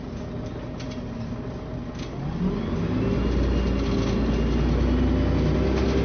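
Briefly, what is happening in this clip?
Volvo Olympian double-decker bus's diesel engine heard from the upper deck as the bus moves.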